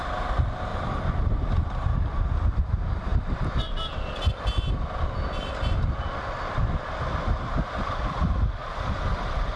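Motorcycle riding through city traffic: wind buffeting the microphone over the engine and road noise. About three and a half seconds in, a few short high beeps come from nearby traffic.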